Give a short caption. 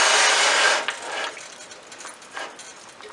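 A spatula stirs and scrapes a thick, wet mix of milk, ricotta cheese and milk powder in a nonstick frying pan, with light ticks of the spatula against the pan.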